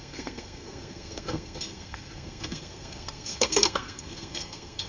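Steel ladles and spoons clinking and scraping against steel bowls and plates while curd is served onto a kachori. Scattered clinks, with the loudest cluster a little past halfway.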